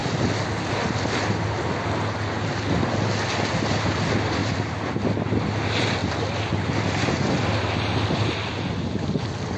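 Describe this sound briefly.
Car ferry under way on a river: the vessel's engine drones steadily low, over the rush of water along the hull, with wind buffeting the microphone in gusts.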